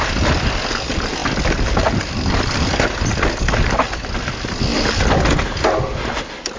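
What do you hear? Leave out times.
Mountain bike descending a dirt trail at speed: wind rumbling on the microphone, with the bike's tyres and frame rattling and knocking over bumps. The rumble surges and eases as the speed changes.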